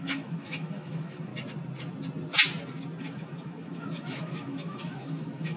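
Light plastic clicks and taps as the hair dryer's plastic handle casing is handled and fitted back together, with one louder, sharper click about two and a half seconds in.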